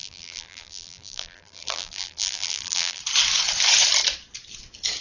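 Plastic wrapping and cardboard of a trading card box being torn open and handled, a run of crinkling, tearing rustles, the longest and loudest from about two to four seconds in, with a shorter one near the end.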